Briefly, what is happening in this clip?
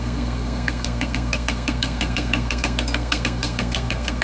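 Rubber brayer rolled over tacky paint on a homemade gelatin printing plate.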